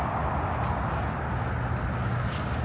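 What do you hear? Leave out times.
Steady outdoor background noise: a continuous low rumble with an even hiss above it and no distinct events.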